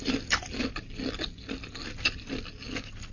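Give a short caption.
Close-miked eating sounds: crunchy bites and wet chewing of spicy snow fungus in thick sauce, a dense run of sharp crackles. A wooden spoon scrapes the glass dish between mouthfuls.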